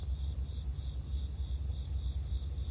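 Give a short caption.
Night insects chirring steadily.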